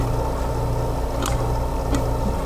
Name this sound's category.
Sound effects > Objects / House appliances